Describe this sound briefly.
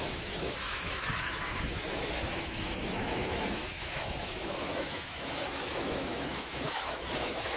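Pressure-washer lance spraying a high-pressure jet of water, rinsing foam off a truck's wheel and side panels: a continuous loud hiss.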